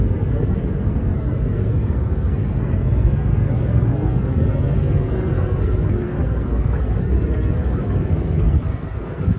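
Outdoor street ambience: a steady low rumble with no distinct events, dipping slightly shortly before the end.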